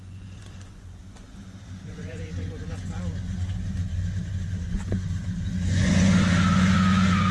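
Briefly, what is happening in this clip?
A 1979 Chrysler Cordoba's 360 V8 doing a burnout.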